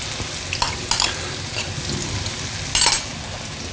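Spinach and sliced onions sizzling softly in a frying pan, with a few light clinks of a metal spoon and bowl as dollops of ricotta go in: two about a second in and a quick cluster about three seconds in.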